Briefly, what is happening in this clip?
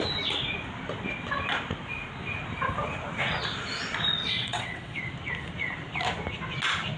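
Small birds chirping in short repeated notes throughout, with scattered sharp clicks of plastic toy cookware being handled.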